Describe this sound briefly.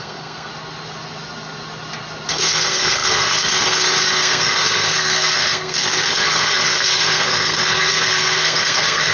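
Electric arc welding on steel.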